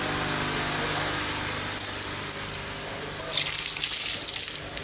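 Water running out of a plastic pipe and splashing onto concrete in a steady rush, with a steady low motor hum underneath.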